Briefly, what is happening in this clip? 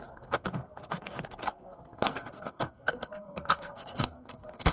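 Stiff clear plastic blister packaging of 1:64 diecast model cars being handled and opened: irregular clicks and crackles of the plastic, with a few louder snaps.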